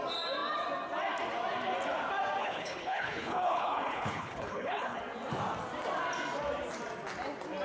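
Indoor football match in a sports hall: a futsal ball being kicked and bouncing off the hard hall floor, with a steady mix of voices calling and chattering, echoing in the large hall.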